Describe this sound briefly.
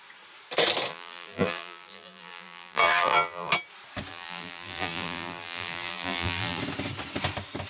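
Water running from a small sink tap with a steady hum underneath.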